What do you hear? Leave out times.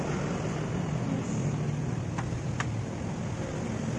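A motor vehicle running nearby.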